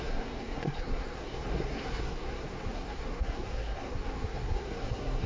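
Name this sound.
background noise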